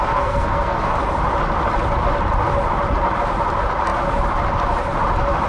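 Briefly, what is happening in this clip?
Steady ride-along noise from a fixed-gear bicycle in motion: wind rumbling on the microphone and tyre and road noise, with a constant hum underneath.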